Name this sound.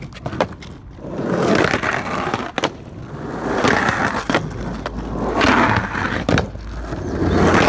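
skateboard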